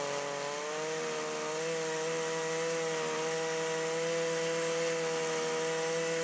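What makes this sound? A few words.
chainsaw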